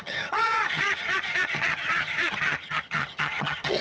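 An old man's high cackling laughter, quick whooping syllables repeated several times a second.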